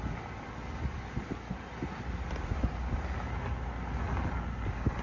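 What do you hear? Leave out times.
Wind rushing in at an open car window and buffeting the microphone, over the road noise of the moving car.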